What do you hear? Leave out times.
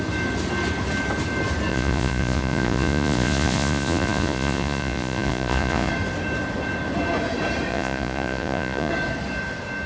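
Manifest freight train rolling past at trackside: a steady rumble of wheels over the rails with clickety-clack from the passing cars.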